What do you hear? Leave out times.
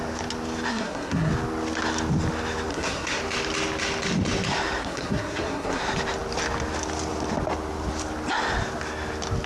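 Footsteps on grass and dirt, with gear knocking and rattling as a paintball player walks, over a steady low hum of several held tones.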